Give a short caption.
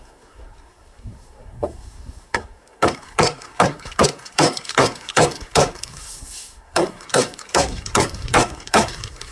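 Hammer blows on a car's crumpled steel front end, held under tension by a come-along to straighten collision damage. A few scattered strikes.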